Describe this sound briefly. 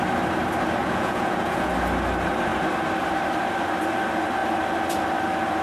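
Cabin sound of a Mitsubishi Fuso Aero Star city bus (2PG-MP38FK): a steady drone with a few held tones that sag slightly in pitch, and faint clicks and rattles.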